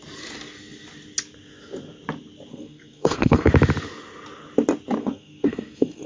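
Handling noise: a quick rattling run of sharp clicks about two and a half seconds in, then a few scattered single clicks near the end.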